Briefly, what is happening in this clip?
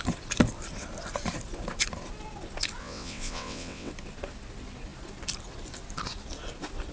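Close-miked chewing and biting of spicy chicken curry with rice, eaten by hand: wet mouth clicks and irregular crunches.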